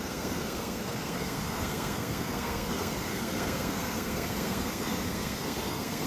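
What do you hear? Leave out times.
Waterfall and creek rapids.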